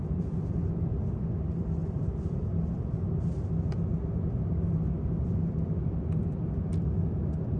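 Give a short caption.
Steady cabin roar of an Airbus A350-900 in climb: engine and airflow noise with a low hum, with a few faint clicks.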